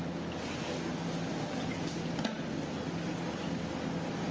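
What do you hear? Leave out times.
Battered green chillies (mirchi bajji) deep-frying in a large black wok of hot oil, with steady sizzling. A few short metal clinks come from the skimmer against the pan, over a steady low hum.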